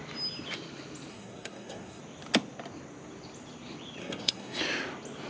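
Electric bike rolling slowly over a dirt campsite drive: a low steady rolling noise with a few sharp clicks and rattles, the loudest about two seconds in.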